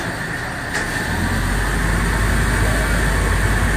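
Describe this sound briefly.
Passenger riverboat's diesel engine running.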